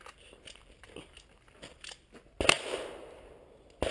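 Two gunshots from a competitor firing on a 3-gun stage at some distance, a little over a second apart. The first comes about two and a half seconds in and the second near the end, each followed by a short echo.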